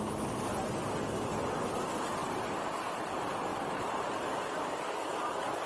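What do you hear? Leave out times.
Steady engine and wind noise heard inside the cabin of a small skydiving jump plane in flight.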